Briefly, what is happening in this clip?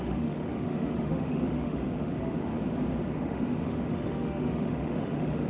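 Steady road noise of a car cruising, a low even rumble with no breaks or changes.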